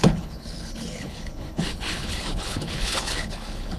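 Metal pizza peel scraping and sliding across the stone floor of an Ooni Pro wood-fired oven as a pizza is pushed in, with a light knock early on and another just under two seconds in.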